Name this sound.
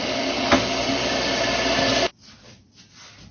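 drill press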